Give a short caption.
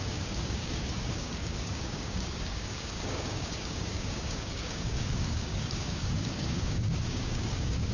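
Steady rain hissing on a wet surface, with low rolls of thunder.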